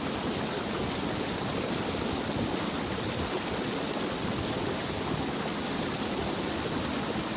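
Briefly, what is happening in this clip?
Waterfall: a steady, unbroken rush of falling water, even in level throughout.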